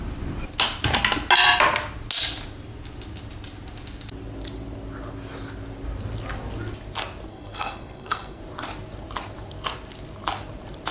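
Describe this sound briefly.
Close-up eating sounds.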